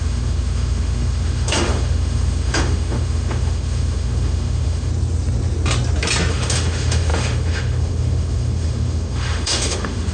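Metal kitchen tongs clinking against a stainless steel pan and a plate while pasta is served: scattered sharp clinks, a cluster of them about five and a half to six and a half seconds in and the loudest near the end, over a steady low hum.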